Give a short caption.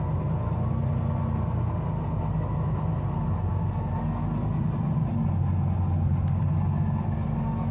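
Inside a Volvo B9TL double-decker bus under way: its Volvo D9B diesel engine gives a steady low drone, mixed with road noise.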